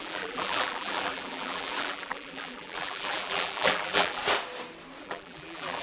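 Loud, uneven rustling and rubbing noise close to the microphone, with a few sharper clicks and clatters about four seconds in as a metal doorknob is gripped and turned and a door opened.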